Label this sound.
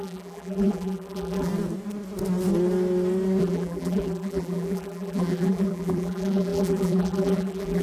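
bee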